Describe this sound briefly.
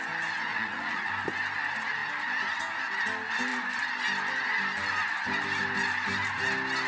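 A huge mixed flock of snow geese and Ross's geese calling together.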